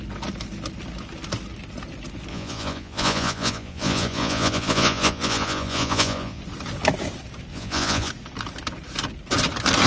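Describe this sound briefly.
Paper takeout bag and food packaging rustling and crinkling in irregular bursts, with scattered sharp clicks as food is unpacked and handled.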